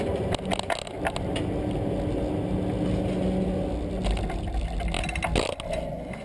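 Chairlift machinery running with a steady hum. The downhill bike hanging on the lift's hook knocks and rattles against it, in a short cluster of clanks about half a second in and again near the end, the loudest about five and a half seconds in.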